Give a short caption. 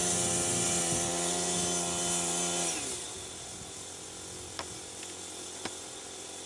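Small 15 cc four-stroke engine of a 1:8 scale model BAT tracked vehicle running at steady high revs.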